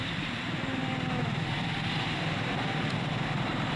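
Steady outdoor background noise: a low rumble with a hiss over it.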